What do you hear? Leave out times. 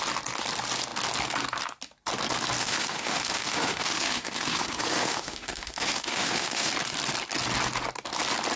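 Clear plastic bags crinkling and rustling as pink plastic toy kitchen pieces are handled and unwrapped, in long stretches broken by a few short pauses.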